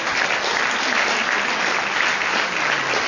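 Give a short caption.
Audience applauding steadily and without a break for the whole stretch.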